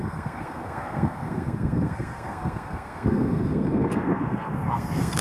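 Wind buffeting the camera microphone: a gusty low rumble that grows louder about halfway through, with a few faint clicks near the end.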